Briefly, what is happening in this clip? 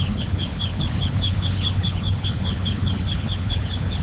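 Ducklings peeping.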